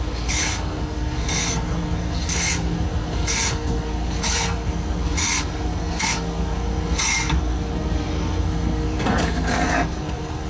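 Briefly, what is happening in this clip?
Hand-pumped vacuum oil extractor working, drawing engine oil up through a hose in the dipstick tube.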